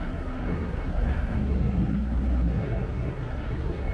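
Busy station ambience: voices of passers-by, and a low vehicle rumble that builds about a second in and fades out near three seconds.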